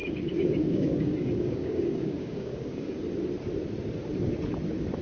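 Wind buffeting the microphone: a low, uneven rumble that swells and falls.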